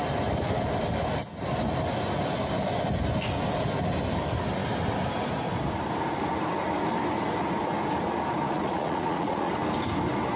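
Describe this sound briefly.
Lead-acid battery plates and separators clinking and tapping as they are stacked and knocked into line with a flat metal tool, scattered sharp clicks over a steady background rumble.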